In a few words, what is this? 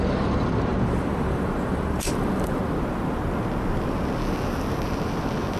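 ambience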